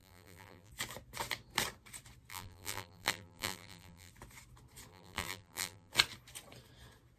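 A deck of tarot cards shuffled by hand: an irregular run of soft card slaps and flicks that thins out near the end.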